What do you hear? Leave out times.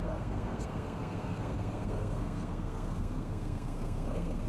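Steady low rumble of a car driving slowly, road and engine noise heard from inside the cabin.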